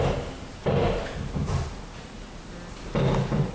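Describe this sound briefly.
A closet door being handled.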